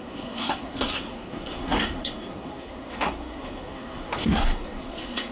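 Light scattered taps and scrapes of a wooden spatula against a plastic container as barbecue sauce is stirred, with a louder knock about four and a half seconds in.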